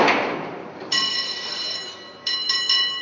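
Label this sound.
lift door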